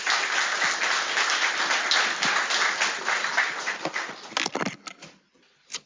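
Audience applauding: many hands clapping together, fading out about four and a half seconds in, followed by a few isolated clicks.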